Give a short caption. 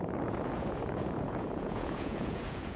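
An L train running on the elevated steel track overhead: a steady, loud noise of train wheels on the rails.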